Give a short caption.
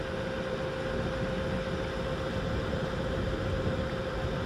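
Excursion ship's engine running at a steady cruise, a constant drone with one held hum and an even wash beneath it.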